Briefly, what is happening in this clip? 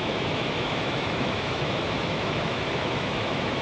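Steady rush of a small waterfall cascading over rocks.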